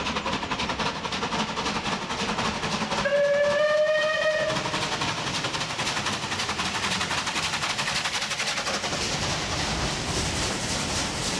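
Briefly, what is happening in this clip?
Bulleid Battle of Britain class steam locomotive approaching under steam, its exhaust beats growing steadily louder as it nears.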